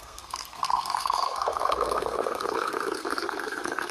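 Water running or trickling with small splashes, starting faint and getting louder about a second in, with a few faint high chirps over it.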